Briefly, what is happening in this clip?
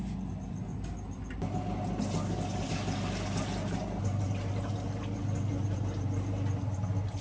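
Red oily siri paye broth being scooped with a steel mug and poured into a clay pot and a plastic bucket: a long run of splashing and glugging liquid.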